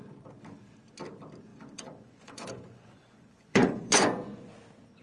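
Steel pliers clicking and scraping on a fuel-line fitting, then two loud metallic clanks about four seconds in, the second leaving a short ring.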